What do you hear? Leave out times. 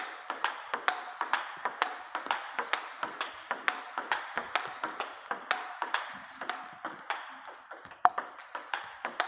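Table tennis forehand-drive rally: the ball clicking off the bats and the table in a quick, steady rhythm. The hits carry the crackle typical of a tacky Chinese rubber, here a Young Shine Blue.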